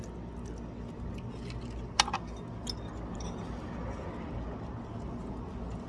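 Steady low background rumble with a few light clicks of a metal fork against dishes at a meal, the sharpest about two seconds in.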